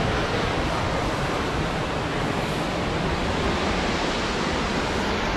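Ramboda Falls running high, a steady, even rush of falling water with no breaks.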